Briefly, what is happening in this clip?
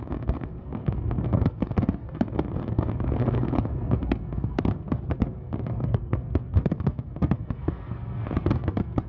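Large aerial fireworks display.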